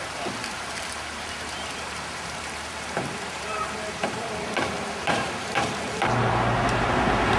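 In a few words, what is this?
hammer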